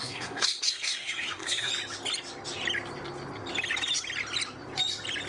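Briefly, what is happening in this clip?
Budgerigars chattering and warbling without a break: a dense stream of short chirps and squawks mixed with a few gliding whistles.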